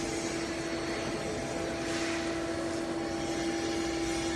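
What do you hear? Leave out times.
400-ton vertical-clamp injection moulding machine running with its mould clamped shut: a steady whine over a constant machinery hum.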